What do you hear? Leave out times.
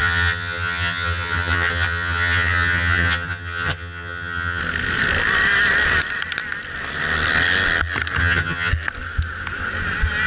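Engine of a Kawasaki motocross bike heard from onboard while racing, revving up and down without a break, with a few brief dips in level.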